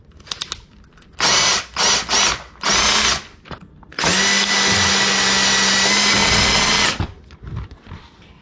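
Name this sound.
cordless drill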